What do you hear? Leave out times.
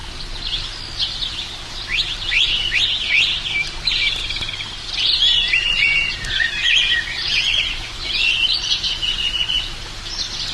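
Many birds chirping and singing over one another, a dense chorus of quick, high calls and short trills with no letup.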